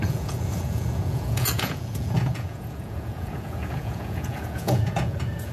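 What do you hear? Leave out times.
Kitchen knife cutting through a tomato and tapping the plastic cutting board a handful of times.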